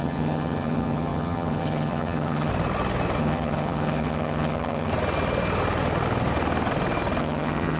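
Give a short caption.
V-22 Osprey tiltrotor running with its proprotors in helicopter mode.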